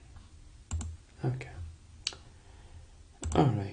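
Computer mouse clicking: about four single clicks spaced roughly a second apart, with a voice starting just before the end.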